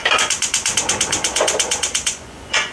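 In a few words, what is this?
gas stove igniter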